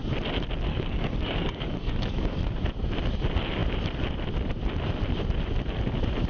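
Heavy wind buffeting on the microphone, held out of the window of a moving railway carriage, over the steady rumble of the train running along the track.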